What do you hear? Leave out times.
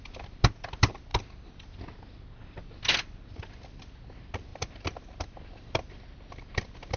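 Irregular small clicks, taps and knocks of hand tools, screws and a circuit board being handled against a metal equipment chassis during a teardown.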